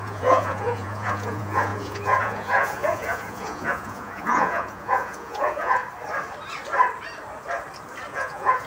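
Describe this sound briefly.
Puppies giving short, faint yips and little barks over and over as they play-fight.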